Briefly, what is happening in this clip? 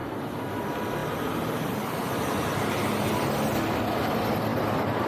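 Road traffic: a vehicle drives past on the street.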